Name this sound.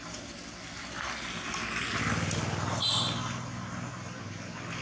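motor vehicle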